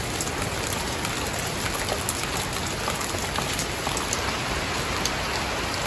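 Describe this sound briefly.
Heavy rain falling steadily, an even dense hiss.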